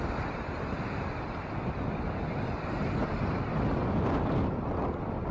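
Wind buffeting the microphone in a steady low rumble, over the rush of lake waves against the shore ice.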